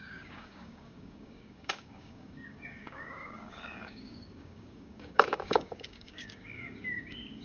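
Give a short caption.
Scattered sharp clicks and snaps of hand tools working on electrical wire, among them a wire stripper, with short bird calls in the background.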